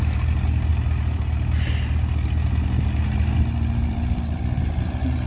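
Johnson 140 hp two-stroke outboard running at low speed, heard from the shore as a steady low engine hum, with the pitch lifting slightly about halfway through as it pushes the boat away.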